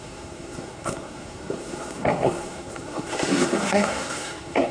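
A few faint, sharp clinks and knocks of stemmed wine glasses being handled and set down on the table, spread over a few seconds.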